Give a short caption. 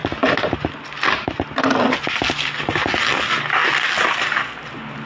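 Bubble-wrap packaging crinkling and crackling as a parcel is handled and unwrapped.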